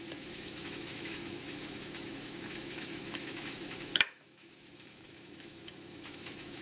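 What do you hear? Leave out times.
A fork mashing ripe avocado in a glass baking dish: wet squishing with many light clicks of the tines against the glass.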